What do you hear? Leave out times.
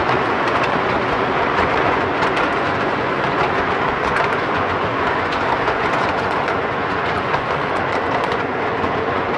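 O gauge model auto rack cars rolling past on the track: a steady rolling rumble with scattered clicks from the wheels crossing rail joints.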